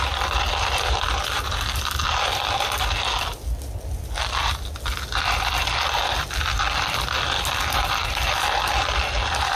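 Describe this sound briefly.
Hand-cranked stainless steel coffee grinder grinding coffee beans: a steady gritty crunching as the handle turns, with a few brief pauses.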